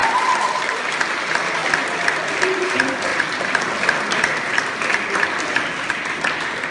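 Large seated audience applauding: many hands clapping together, thinning out near the end.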